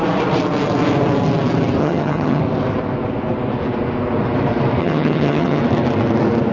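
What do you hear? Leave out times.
An F-22 Raptor's twin Pratt & Whitney F119 turbofan engines are heard as the jet flies overhead.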